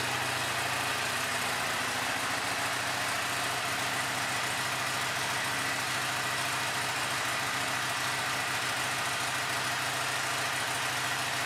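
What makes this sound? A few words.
motorcycle engine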